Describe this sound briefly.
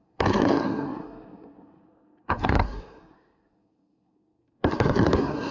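Aerial fireworks bursting overhead.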